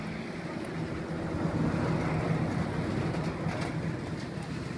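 Street noise with a low engine hum that swells louder in the middle and then fades, as a motor vehicle passes.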